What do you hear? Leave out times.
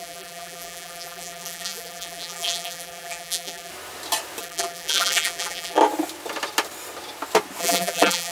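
Rust-removing acid sloshing faintly inside a metal fuel tank as it is tilted and turned by hand, with crinkling of the plastic wrap over the tank and scattered light knocks.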